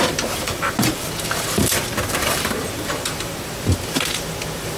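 Four or five sharp knocks and clicks as the opened Korad KA3305D power supply's metal chassis is tipped over and handled. A loose piece of a burnt-out diode is loose inside the case.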